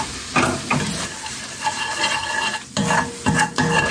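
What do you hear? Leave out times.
Soy-sauce seasoning bubbling and sizzling at the boil in a pan while a wooden spatula stirs and scrapes through it, with sliced hot green chillies just added to cook briefly.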